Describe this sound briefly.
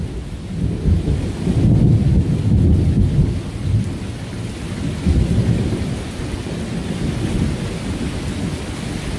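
Steady rain hiss.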